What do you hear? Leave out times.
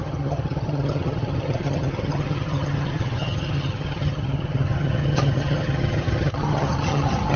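Motorbike ride through street traffic: a steady low engine and road rumble.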